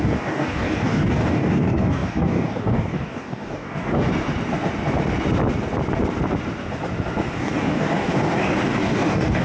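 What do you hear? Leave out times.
KRL Commuter Line electric multiple-unit train running past, a steady loud noise of wheels on rails, opening with a short horn toot.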